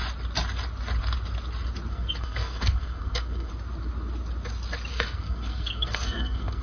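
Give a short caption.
Week-old White Leghorn chicks pecking feed from a plastic feeder tray: faint, irregular clicks of beaks on feed and plastic, with a few brief, soft peeps.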